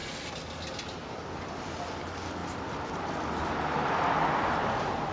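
Aerosol spray cleaner hissing as it washes oil drips off a freshly fitted oil filter; the can is running out. The hiss grows louder from about halfway through.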